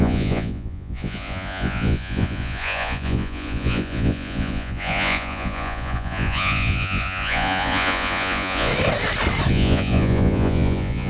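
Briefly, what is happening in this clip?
TP-Power 4050 2200kv brushless motor on 6S LiPo driving an RC buggy on sand, whining and rising and falling in pitch as the throttle is worked, with a few brief drop-outs.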